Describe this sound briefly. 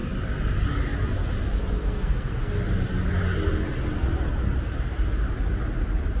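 City street traffic: cars driving past over a steady low rumble.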